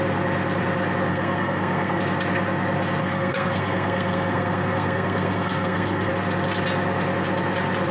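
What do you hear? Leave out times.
Microwave oven running with a steady hum while an egg fries in oil on a plate inside, with a handful of sharp pops from the egg and oil spread through it.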